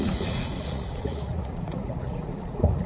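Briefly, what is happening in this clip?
Scuba diver's breathing heard underwater through the regulator.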